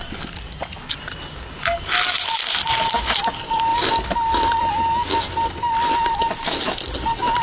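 Close-up crunching bites into crisp kerupuk crackers, loudest for about a second and a half starting one and a half seconds in, with smaller crunches near the end. A thin steady wavering tone sits in the background from about halfway through.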